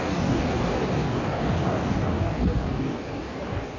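Sea surf: waves breaking and washing up a pebbly beach, a steady rush of noise. A brief low thump comes about two and a half seconds in.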